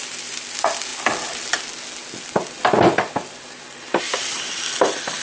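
Waffle batter sizzling inside a closed electric waffle iron, with a scattering of short sharp pops and crackles, the loudest cluster about two and a half seconds in.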